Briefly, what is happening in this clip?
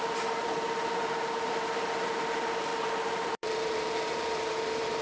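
Automatic quilt seaming and turning machine running, its drive motors giving a steady whine over mechanical noise.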